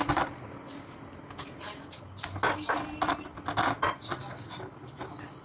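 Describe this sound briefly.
Kitchenware clinking.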